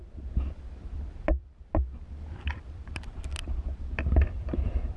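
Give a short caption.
Muffled underwater sound picked up through a waterproof camera housing: a steady low water rumble with about a dozen sharp knocks and clicks scattered through it.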